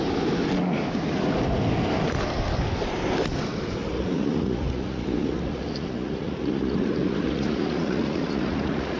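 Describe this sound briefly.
Surf washing over a rock platform, a steady rush of water with wind on the microphone.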